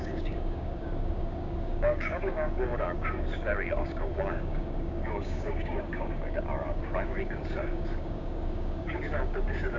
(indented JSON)
{
  "title": "Cherbourg, France - The Sunken Hum Broadcast 286 - The Ferry Sounds Like A Ray Bradbury Novel - 13 Oct 2013",
  "date": "2013-10-13 21:45:00",
  "description": "Taking the ferry from Cherbourg in France to Rosslare in Ireland. The voice coming over the pa sounded very like something out of an old 1984-esque sci fi novel",
  "latitude": "49.65",
  "longitude": "-1.62",
  "timezone": "Europe/Paris"
}